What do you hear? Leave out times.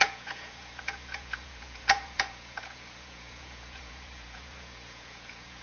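Scattered small clicks and light knocks of a screwdriver and screws against an oscilloscope's metal chassis as the screws are tightened.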